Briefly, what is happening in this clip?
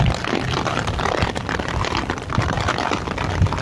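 Rain drops tapping irregularly on an umbrella overhead: a scatter of close, sharp ticks.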